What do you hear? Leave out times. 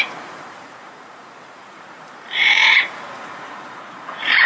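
Yellow-headed parrot calling.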